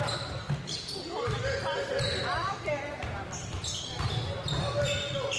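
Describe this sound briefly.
Basketball game in a large gym: a basketball bouncing on the hardwood court amid the voices of players and spectators.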